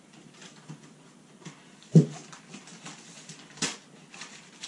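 Brown packing paper rustling and crinkling as it is unwrapped from a bracket, with scattered small ticks, a dull knock about two seconds in and a sharp click near four seconds.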